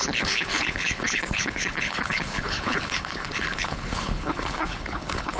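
A group of mallard ducks quacking, a dense run of short quacks that thins out over the last few seconds.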